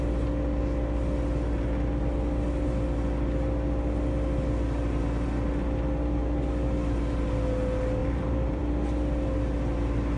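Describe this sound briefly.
Takeuchi TB145 mini excavator running steadily under load, driving a hydraulic stump grinder that is grinding down a tree stump, heard from inside the cab. A steady engine drone with a strong hum, its pitch dipping slightly a few times as the load changes.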